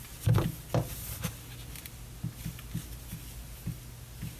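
A deck of thick, glossy oracle cards being handled: two soft knocks about half a second apart near the start, then faint light clicks and rubbing as the cards are slid apart.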